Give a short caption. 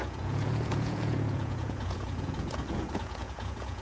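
Electric motor and gears of an RC rock crawler whining, rising and falling in pitch with repeated bursts of throttle as it works through a clay trench.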